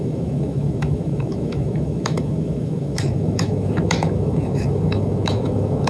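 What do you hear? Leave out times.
Button presses on a Mitsubishi Electric wired air-conditioner remote controller: a series of short, irregularly spaced clicks as the menu is stepped through.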